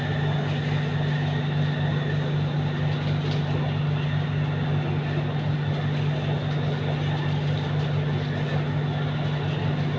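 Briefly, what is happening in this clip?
Interior running noise of a Siemens Modular Metro electric train travelling on elevated track: a steady low hum over an even rumble of wheels on rail.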